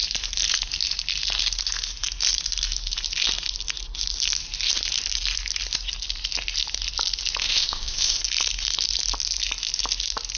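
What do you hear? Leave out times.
A red gift bag crinkled and squeezed right up against the microphone: a dense, continuous crackle full of small sharp crackles.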